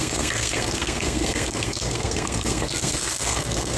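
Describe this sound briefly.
Gram-flour-battered naan (naan pakora) frying in hot oil in a pan.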